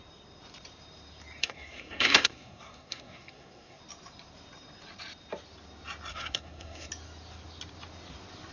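Light clicks and taps of machined metal CNC Z-axis parts (spacers and top plate) being handled and fitted together by hand, with one louder clack about two seconds in and a few quick ticks a little after the middle.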